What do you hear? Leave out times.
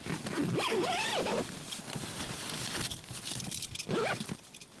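Zippers being pulled and the nylon of a Naturehike VIK 1 backpacking tent, a sleeping bag and an inflatable sleeping pad rustling and crinkling in irregular bursts as a person moves about settling in to sleep.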